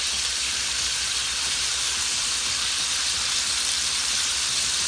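Thin slices of beef sizzling steadily as they fry in hot oil in a frying pan, with a low steady hum underneath.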